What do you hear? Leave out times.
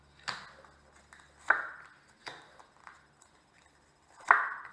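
Oracle cards being dealt one at a time onto a tabletop.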